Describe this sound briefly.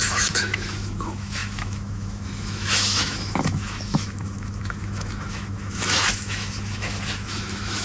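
Gloved hands working plastic wiring connectors and harness cables under a car seat: scattered clicks and rustles over a steady low hum.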